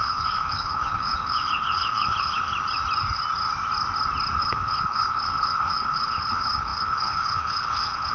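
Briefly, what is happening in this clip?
Chorus of 17-year periodical cicadas: a steady, unbroken drone.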